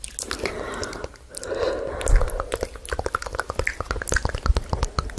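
Close-miked ASMR trigger sounds: a rapid, irregular run of small clicks and crackles.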